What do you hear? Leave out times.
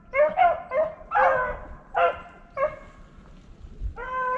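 Rabbit-hunting dogs baying and yelping almost without a break as they run a rabbit, the calls overlapping.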